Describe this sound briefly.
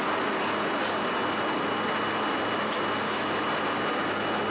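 Budd-built R32 subway car running out along the station platform and into the tunnel. Its traction motors and steel wheels on the rails make a steady, even running noise.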